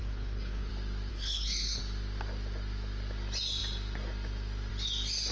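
Steady low electrical hum, with three brief high-pitched chirping sounds about one and a half, three and a half and five seconds in.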